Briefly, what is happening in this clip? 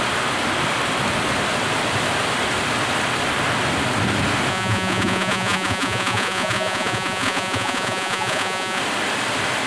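Heavy thunderstorm rain falling in a steady hiss.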